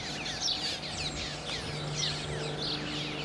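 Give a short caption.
Birds chirping all around, many quick downward-sweeping chirps repeating, over a steady low hum.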